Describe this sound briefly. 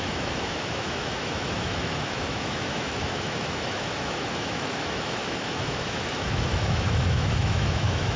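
Steady rain during a thunderstorm.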